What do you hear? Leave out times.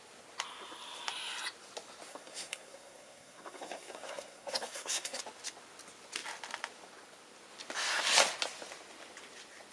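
Pet ferrets scrambling over spiral notebooks, with quick pattering taps and clicks of claws on paper covers and spiral bindings.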